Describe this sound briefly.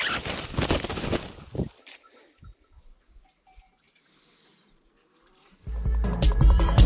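A tent door zipper being pulled open in several rasping strokes, with the nylon tent fabric rustling as it is handled.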